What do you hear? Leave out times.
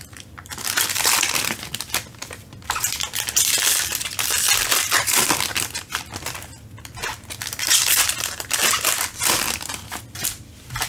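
Foil wrappers of Panini Prizm baseball card packs being torn open and crinkled by hand, in repeated short bursts of tearing and crinkling.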